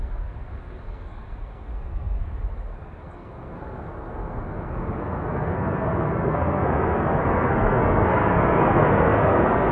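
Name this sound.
jet airliner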